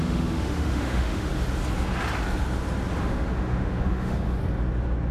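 Mercedes-Benz car driving, heard from inside the cabin: a steady low engine drone with tyre and wind noise over it.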